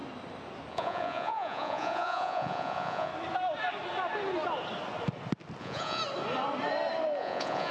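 Footballers shouting to each other on the pitch, with no crowd noise. Partway through, a single sharp thud of a ball being struck hard stands out as the loudest sound.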